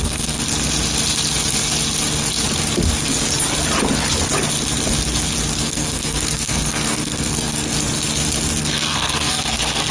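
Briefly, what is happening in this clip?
Sesame oil sizzling steadily in a kuzhipaniyaram pan, with a few light knocks against the pan.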